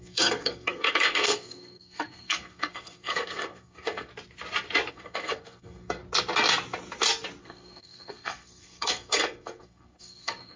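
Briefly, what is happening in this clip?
Small metal parts clinking and clattering by hand as bumper-bracket bolts and shims are fitted: irregular light clicks and rattles.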